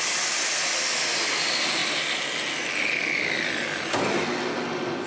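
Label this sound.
grinder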